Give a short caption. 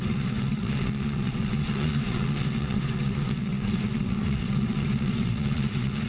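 Motorcycle engine running steadily at highway cruising speed, heard close up from the moving bike, with constant wind rush and tyre noise over it.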